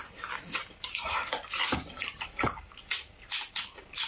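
Metal spoon scraping and scooping marrow out of a sauced beef marrow bone: an irregular run of wet squelches and small clicks, with a couple of heavier knocks about two seconds in.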